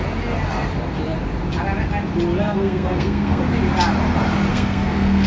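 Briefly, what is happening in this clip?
A motorcycle engine running at a steady idle.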